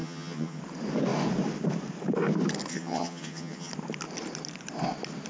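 Handling noise while a bass is unhooked with pliers: dull knocks and rustling of gloves and clothing about one and two and a half seconds in, then a run of small sharp clicks as the pliers work the hook.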